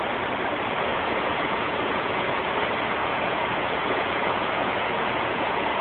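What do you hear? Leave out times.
Steady, even hiss with nothing else distinct: the background noise of the recording.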